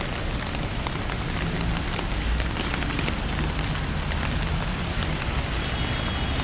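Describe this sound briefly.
Steady rain falling on a wet city street, a dense hiss full of small drop ticks, with a low traffic rumble underneath.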